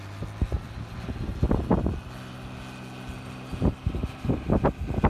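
Engines of a John Deere tractor and an older wheel loader running steadily while plowing snow, a second engine note joining a little over two seconds in as the loader draws near. Wind buffets the microphone in irregular gusts, several of them near the end.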